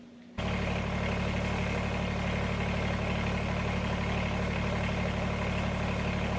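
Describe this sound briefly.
Compact tractor engine running steadily under the operator's seat while the tractor drives with a loaded front bucket.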